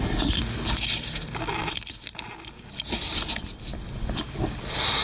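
Rustling, scraping and scattered clicks from a person moving right beside the microphone as he gets up and steps past it.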